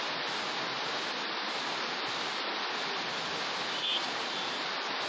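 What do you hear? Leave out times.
Heavy rain falling: a loud, steady, even hiss with no letup.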